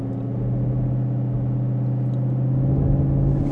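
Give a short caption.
A 2019 Chevrolet Camaro SS's 455-horsepower 6.2-litre V8 held at steady revs on launch control, growing louder.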